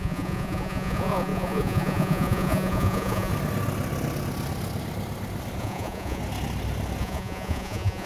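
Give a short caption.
Station ambience as a passenger train moves through.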